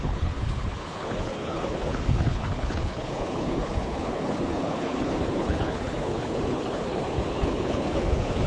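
Rushing water of a mountain stream, with wind gusting on the microphone; the rushing grows fuller about half a second in.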